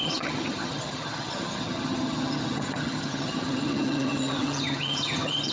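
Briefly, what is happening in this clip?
Dusk field ambience.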